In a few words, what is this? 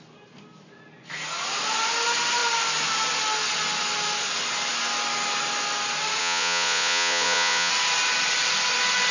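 electric blower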